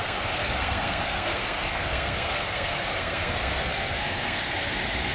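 Steady rushing of flowing water, an even hiss with a low rumble that does not change.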